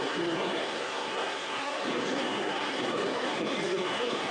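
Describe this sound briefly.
Electric hand mixer running steadily with a high motor whine, its beaters churning a yeast batter in a glass bowl.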